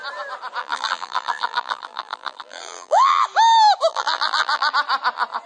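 A person laughing in rapid, high-pitched peals, about six to eight a second. About three seconds in, the laughter breaks into two long, loud shrieks, then the peals resume and die away near the end.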